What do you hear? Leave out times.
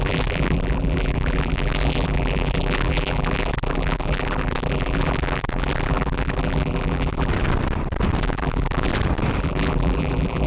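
Wind buffeting the microphone of a camera on a road bicycle riding fast, a loud steady rush with a heavy low rumble.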